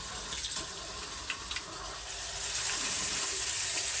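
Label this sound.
water tap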